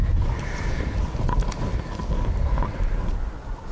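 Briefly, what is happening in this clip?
Wind buffeting a body-mounted camera's microphone in gusts, with footsteps and rustling as a hunter walks through snow and dry weeds.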